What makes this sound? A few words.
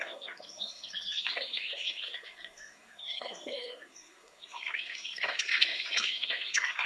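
water splash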